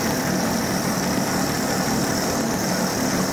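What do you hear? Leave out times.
Milling machine running an end mill through a large metal cylinder: a steady motor hum and high whine with the rough noise of the cut.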